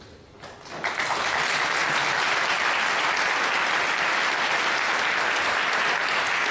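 Audience applause in a lecture hall, starting about a second in and going on steadily, at the end of a talk.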